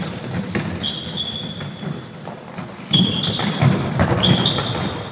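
Sports shoes squeaking on a sports hall floor in several short chirps, mixed with thuds of a football being kicked and running feet. The loudest squeak and thud come a little over halfway.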